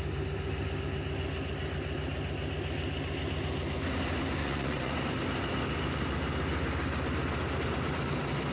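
Diesel locomotive engine running with a deep, steady drone as it hauls a passenger train slowly along the platform. It grows a little louder about five seconds in.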